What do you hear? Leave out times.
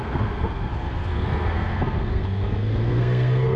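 25 hp Tohatsu two-stroke outboard motor pushing a small boat along.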